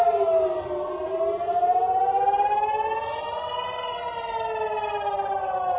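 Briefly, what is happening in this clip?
Civil-defence air-raid siren wailing.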